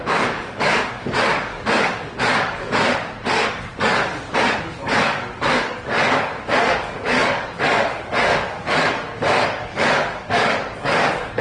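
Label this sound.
sanding dish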